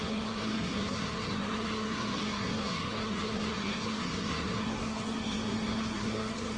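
CLAAS forage harvester running steadily under load while chopping flattened maize, with the tractor running alongside it: a loud, even machine noise with a constant hum.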